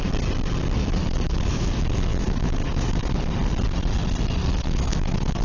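Car travelling at highway speed, heard from inside: a loud, steady low rumble of road and wind noise.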